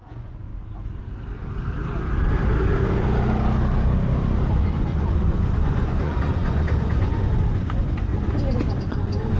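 Busy street-market ambience: steady traffic noise from the adjoining road mixed with people's voices and chatter, fading in over the first two seconds. A few sharp clicks near the end.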